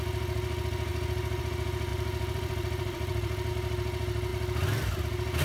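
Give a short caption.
2015 Yamaha MT-07's parallel-twin engine on its standard exhaust, idling steadily.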